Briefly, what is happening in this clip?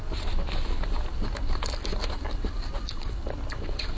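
Close-up eating sounds of someone eating whipped-cream cake: scattered wet mouth clicks and smacks, with a plastic fork scraping the cake, over a steady low hum.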